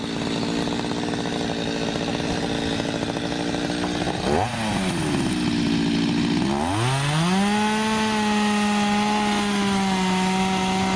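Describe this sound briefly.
Two-stroke petrol chainsaw cutting the tops off wooden bridge piles.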